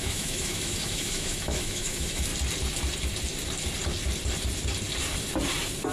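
Wooden spoon stirring garlic and onion frying in a pan, with a faint sizzle and a few light knocks of the spoon against the pan, most of them near the end.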